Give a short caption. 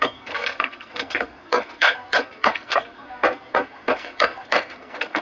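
A large knife chopping into a bamboo tube.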